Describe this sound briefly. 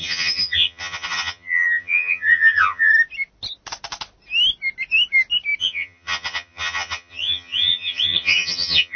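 White-rumped shama (murai batu) singing: a varied run of clear whistles, fast trills and harsh rattling notes.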